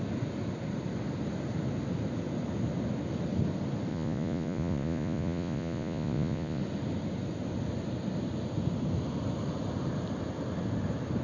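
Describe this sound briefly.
Baltic Sea surf breaking on a sandy beach: a steady rush of waves with a deep rumble.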